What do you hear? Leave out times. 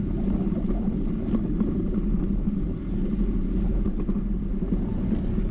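Steady low rumble of wind and tyre noise on a camera riding on a moving bicycle.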